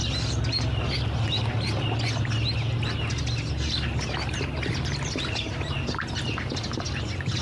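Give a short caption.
A group of ducklings peeping continuously in short, high chirps, with small water splashes and clicks as they dabble and paddle in a shallow tub.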